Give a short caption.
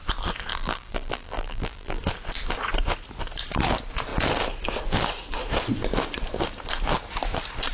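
Close-miked biting and chewing of hard, frozen purple ice sticks: a fast, continuous run of crisp crunches.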